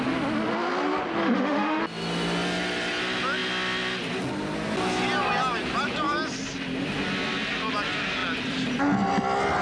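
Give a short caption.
Race car engine heard from inside the roll-caged cockpit, revving up and falling back over and over as the car is driven hard on snow.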